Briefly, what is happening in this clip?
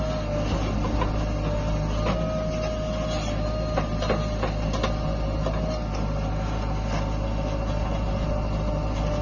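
JCB 3DX backhoe loader's diesel engine running steadily under hydraulic load as its rear bucket digs earth, with scattered knocks and clatter from the bucket and soil.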